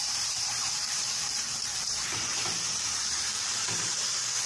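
Fish pieces and spicy masala sizzling steadily in a pan, with a few light scrapes as a wooden spatula stirs the masala over the fish to coat it.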